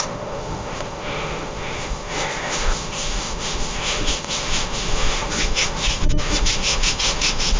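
Hands rubbing body lotion into the skin: quick, even rubbing strokes at about three or four a second, starting about one and a half seconds in, after a single sharp click at the start. A heavy low bump comes a little past the middle.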